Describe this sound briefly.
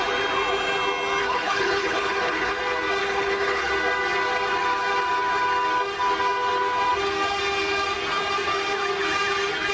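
Many vehicle horns from a slow convoy of trucks, buses and cars, held on together as a continuous chorus of steady horn notes.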